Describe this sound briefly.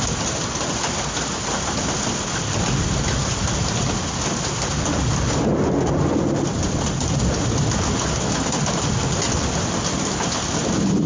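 Steady rain falling.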